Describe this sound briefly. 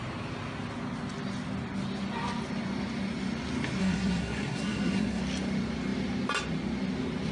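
A steady low rumble and hiss with a few light metal clinks.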